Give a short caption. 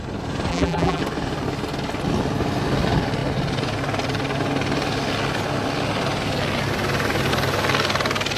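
Helicopter flying overhead.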